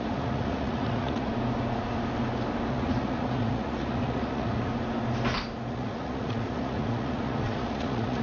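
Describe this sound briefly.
A ferry's engines droning steadily inside the passenger cabin, with a low hum and a rhythmic throb.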